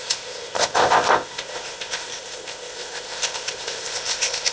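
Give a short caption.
Small steel bolts, nuts and bearings clicking and scraping against each other as gloved hands thread them together.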